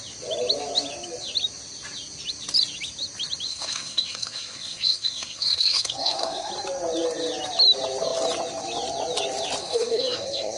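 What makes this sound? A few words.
chicken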